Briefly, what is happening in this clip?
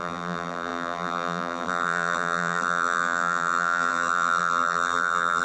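HO-scale model train running past on the layout's track: a steady whir of the cars' wheels on the rails and the locomotive's motor.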